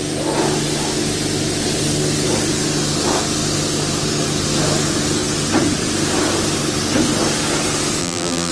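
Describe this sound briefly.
Pressure washer jet hissing steadily as it sprays water against a van's side panels, over a steady machine hum.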